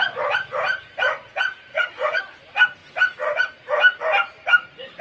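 A dog barking in a fast, steady run of short barks, about three to four a second.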